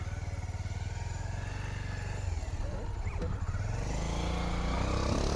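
Motorcycle engine idling with a steady low pulse. About three and a half seconds in, a second motorcycle close alongside revs up and pulls away, its engine rising in pitch and getting louder.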